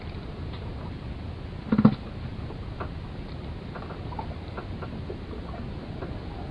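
Light, irregular ticks and taps from a spinning reel and rod being handled, over a steady low wash of wind and sea. About two seconds in comes a brief louder low-pitched sound.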